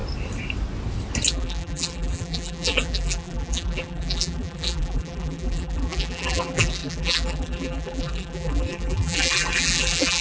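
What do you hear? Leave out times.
A person chewing and biting into a takeout meal of fried rice and lo mein close to the microphone, with scattered small clicks and crunches.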